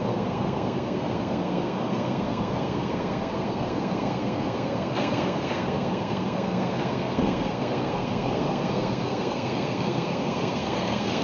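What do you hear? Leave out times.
N scale model train running on the layout track.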